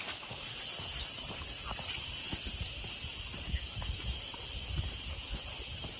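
A steady, high-pitched insect chorus, with soft low thumps and rustling about two and a half to five and a half seconds in.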